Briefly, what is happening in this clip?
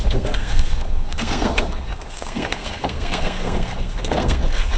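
Water lapping and splashing against the hull of a small flat-bottomed fishing boat in irregular slaps, over a steady low hum.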